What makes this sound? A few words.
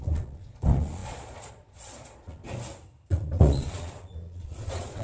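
footsteps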